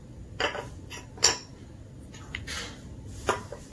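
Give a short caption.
Wooden shape-sorter pieces knocking and clacking as a toddler handles them and fits them onto the board's wooden pegs: a scatter of light knocks, about seven in all.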